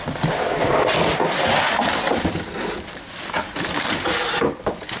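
Rummaging in a cardboard box: cardboard scraping and paper rustling, with a few light knocks, as paperwork is pulled out.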